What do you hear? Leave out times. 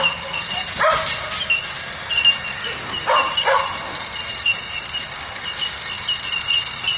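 A dog barking in short, scattered barks, some coming in quick runs of two or three.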